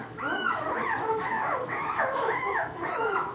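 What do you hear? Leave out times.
A litter of nine-day-old Labrador retriever puppies squealing and whimpering, many short high cries overlapping one another.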